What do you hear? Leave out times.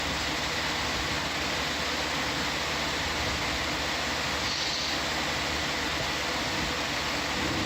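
Steady low hiss with a faint electrical hum, the background tone of the dive's audio feed.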